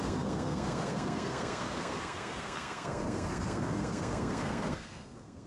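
Ocean surf breaking and washing up the beach, with wind rumbling on the microphone. The loud rush stops abruptly about a second before the end, leaving quieter surf.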